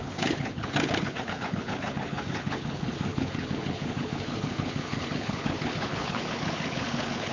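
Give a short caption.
Two-cylinder John Deere tractor engines working under load against a pulling sled, with an even, pulsing exhaust beat.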